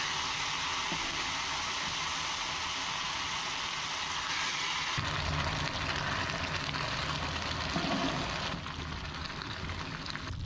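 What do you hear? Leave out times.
Mapo tofu ladled into a hot black earthenware pot, sizzling.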